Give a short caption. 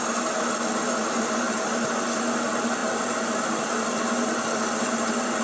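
Metal lathe running steadily while a cutting tool turns the grooves of a metal V-belt pulley: a continuous machine hum with a constant low tone, under the noise of the cut.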